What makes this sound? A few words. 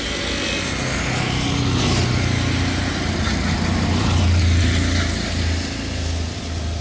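motor vehicle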